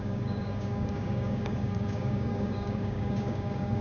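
Steady low machine hum with a few faint clicks and a couple of short, faint high beeps.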